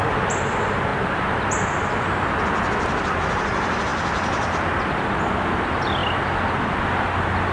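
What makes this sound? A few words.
outdoor ambience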